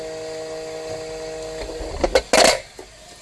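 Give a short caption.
Hot-air gun running with a steady fan hum, lightly heating a phone's display to soften its adhesive so it can be lifted out without cracking.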